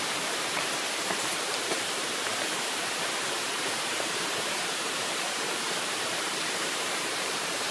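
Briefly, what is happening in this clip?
Steady, even rushing noise of outdoor ambience with a few faint ticks.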